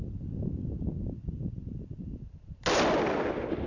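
A rifle shot about three seconds in: sudden and loud, its report dying away slowly over the following seconds. Before it there is a low rumbling noise.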